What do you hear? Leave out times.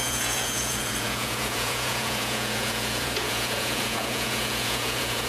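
Table saw running steadily with its motor humming while boards are fed through the blade, cutting drawer lock joints in drawer parts.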